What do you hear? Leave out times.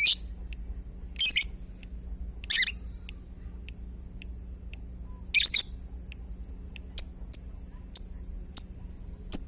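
Lovebird giving its ticking 'ngetik' call.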